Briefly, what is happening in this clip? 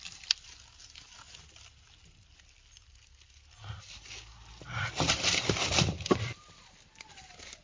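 Straw nesting material rustling and crackling as a hen mallard-type duck shifts on her nest.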